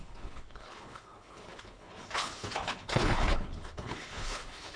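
A house front door being shut and its latch and lock worked by hand, with a heavy thud about three seconds in.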